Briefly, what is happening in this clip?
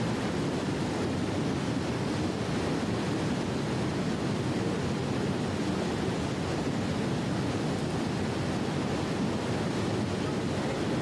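Loud, steady rush of river whitewater pouring over a weir and churning below it.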